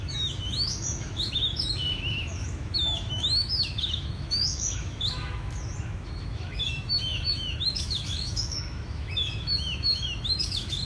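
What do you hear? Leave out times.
Oriental magpie-robin singing a long run of varied whistled phrases and chirps, over a steady low rumble.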